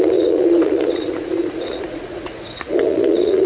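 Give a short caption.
A bear giving two long, drawn-out calls on a steady low pitch.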